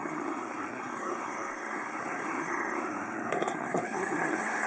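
A steady mechanical hum with a hiss, engine-like, from the running wok stove or a nearby motor. About three and three and a half seconds in come two sharp metal clinks at the wok.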